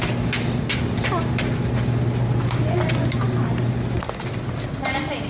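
Plastic strip-curtain flaps rustling and knocking together as they are pushed aside, in irregular clicks, over a steady low hum.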